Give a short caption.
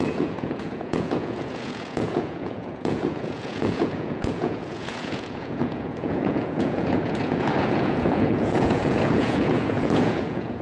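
New Year's Eve fireworks going off all around.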